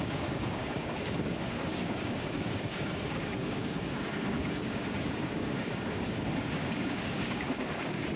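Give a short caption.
Passenger train running at speed, heard from inside the rear guard's coach: a loud, steady rumble and clatter of wheels on the track.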